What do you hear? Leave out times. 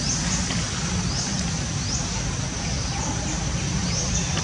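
Insect chirping outdoors.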